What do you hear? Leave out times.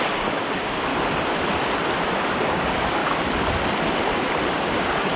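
Shallow mountain stream running over rocks and cobbles: a steady, even rush of water.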